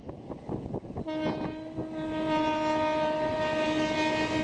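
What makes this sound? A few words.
train horn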